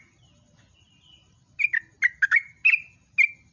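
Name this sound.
bulbul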